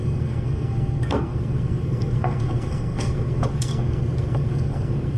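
Light, irregular clicks and taps of hands working on the circuit boards and screws inside an open electrosurgical unit's metal chassis, about eight over a few seconds, over a low steady hum.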